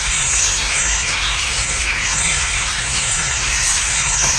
Tempelhofer Feld, Columbiadamm, Berlin - a flock of starlings (Sturnus vulgaris) in a tree
attracted by a flock of starlings (Sturnus vulgaris) in a tree chatting, at 2:50 they'll be gone in a rush. Further, sounds of a nearby tennis match and traffic noise from Columbiadamm
(Sony PCM D50)